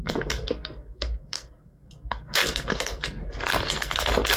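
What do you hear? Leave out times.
Trading card pack wrapper crinkling and tearing as it is opened, with cards riffled and clicking against each other.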